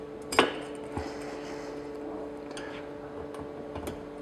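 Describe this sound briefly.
Small metal clicks and scrapes as the wire clips of a rubber seat diaphragm are worked with a wire hook into drilled holes in a steel seat frame.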